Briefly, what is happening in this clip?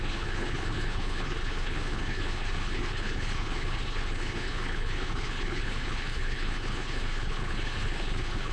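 A vehicle engine idling steadily at close range, with a heavy low rumble and a faint constant high tone above it.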